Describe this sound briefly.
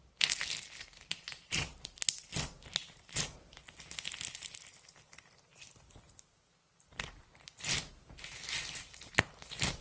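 Clear slime mixed with red makeup and glitter being kneaded, stretched and pressed by hand, giving irregular bursts of sticky crackling and tearing sounds, with two brief lulls.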